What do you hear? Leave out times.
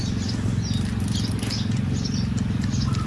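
A cat eating dry kibble.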